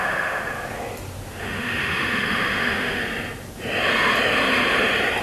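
A woman breathing slowly and audibly in a held yoga stretch: two long breaths, one right after the other, starting a little over a second in.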